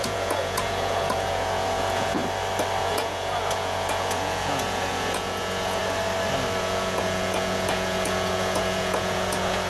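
Gojar fish (giant snakehead) being cut on a boti, the upright curved blade fixed to a wooden base. The blade makes irregular sharp clicks and knocks as pieces are pressed through it, about one or two a second, over a steady background hum.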